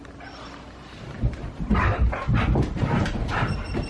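Siberian huskies starting to play: a run of paw thumps and scrabbling on the couch and floor, beginning about a second in.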